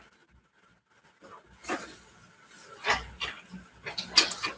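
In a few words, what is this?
laughter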